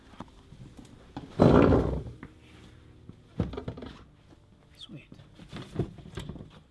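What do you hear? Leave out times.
Knocks, thuds and shuffling of people and chairs moving around tables in a small room, with scattered wordless vocal sounds.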